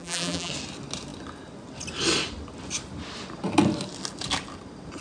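Knife filleting a crappie on a plastic cutting board: a few separate faint, crunchy, wet slicing cuts as the blade works along the rib cage.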